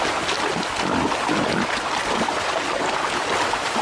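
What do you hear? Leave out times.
A herd of wild boar splashing as they wade across a shallow, stony river, with many short, irregular splashes over the running water.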